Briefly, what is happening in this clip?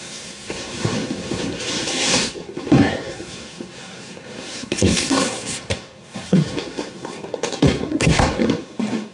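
Cardboard boxes and packaging being handled: rustling and sliding of cardboard, with several dull thumps as boxes are knocked and set down on a wooden table.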